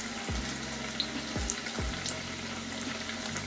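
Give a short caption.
Donuts deep-frying in a saucepan of hot oil: a steady sizzle with small crackling pops, and a few low thumps as they are turned with tongs.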